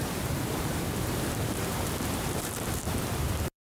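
A steady, even hiss of background noise with a few faint ticks, cutting off abruptly near the end.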